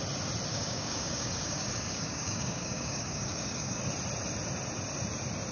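Steady rush of fast, turbulent river water below a dam, an even, unchanging noise.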